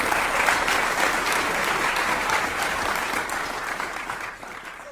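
Audience applauding, the applause fading out near the end.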